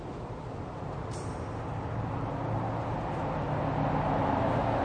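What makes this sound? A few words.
wire fence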